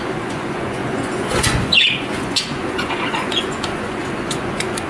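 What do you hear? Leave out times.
Budgerigar chattering.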